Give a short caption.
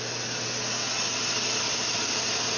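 Top-loading washing machine filling, water rushing into the drum over a steady low hum.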